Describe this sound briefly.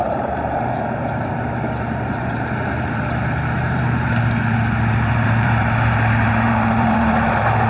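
Road traffic on a highway bridge.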